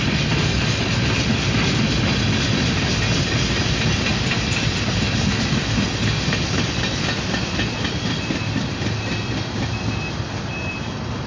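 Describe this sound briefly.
Freight train cars rolling past steadily, their wheels clacking over rail joints.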